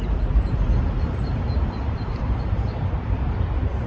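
Outdoor background: a steady low rumble, with a short run of faint, high-pitched chirps about one and a half seconds in.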